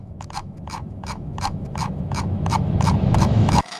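Sharp, evenly spaced clicks, about three a second, over a low rumble that swells steadily louder and then cuts off abruptly near the end, leaving a faint hiss.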